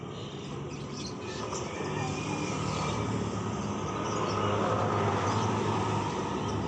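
A motor vehicle's engine close by, its drone growing louder over the first half and then holding steady, with birds chirping faintly in the background.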